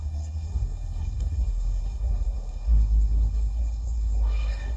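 Outdoor rural ambience: a low steady rumble, with one short high-pitched animal call about four and a half seconds in.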